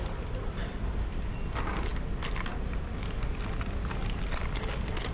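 Clear plastic bags around plastic model-kit runners crinkling and crackling as they are handled, over a steady low background rumble.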